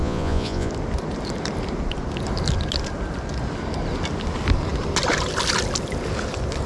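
Small clicks and handling noise as a bluegill is unhooked, then a splash about five seconds in as the fish drops back into the pond, over a steady low rumble.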